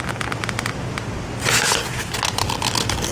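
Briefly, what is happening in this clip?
A folded paper instruction manual being unfolded and its pages handled: crisp paper rustling and crinkling in irregular clusters of crackles, with a few sharper snaps.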